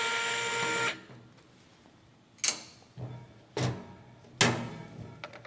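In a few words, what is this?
electric screwdriver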